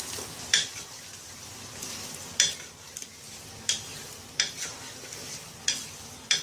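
A wooden spoon stirs cubed potatoes and tomatoes in a metal pot over a steady sizzle from the spiced oil. About seven irregular knocks of the spoon against the pot come through the stirring.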